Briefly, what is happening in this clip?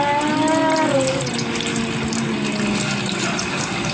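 Tofu slices frying in hot oil in a pan: a steady sizzle with many small crackles.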